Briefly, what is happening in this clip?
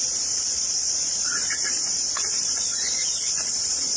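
Steady, high-pitched chorus of insects shrilling continuously.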